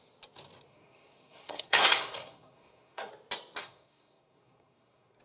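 Metal-on-metal clinks and clatter as the rear axle, its nut and spacers come off a Kawasaki KLX110's rear wheel. A few light clicks come first, then a louder scraping clatter about one and a half seconds in, then three sharp clinks.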